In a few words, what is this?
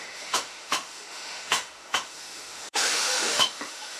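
hammer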